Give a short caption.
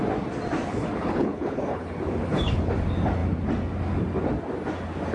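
LIRR C3 bilevel coaches of a diesel push-pull train rolling past, with wheels clicking over rail joints and a few brief high squeaks.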